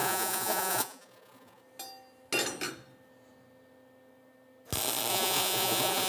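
Wire-feed (MIG) welder running a weld bead, joining a square steel tube to a steel plate: a steady sizzle that stops about half a second in. A few light clicks and taps follow, then a second weld run starts near the end and sizzles for about two seconds.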